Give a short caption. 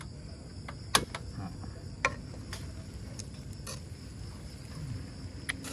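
Stainless steel tongs clicking and scraping against a non-stick wok as spaghetti with prawns is tossed, with a few sharp clicks.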